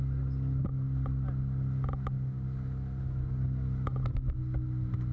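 Boat engine running steadily with an even, pitched hum, its note shifting slightly about four and a half seconds in. A few sharp clicks and knocks sound over it, the most about two and four seconds in.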